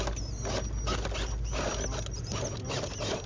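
Electric RC scale crawler driving against rock: motor and gears whirring while its tyres scrabble and the chassis scrapes and knocks irregularly on the stone as it tips onto its side in the crevice.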